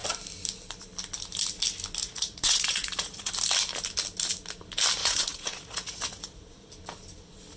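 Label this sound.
booster pack wrapper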